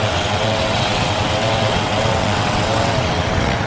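Small engine of track-work equipment running steadily, its pitch wavering up and down in an even rhythm about twice a second.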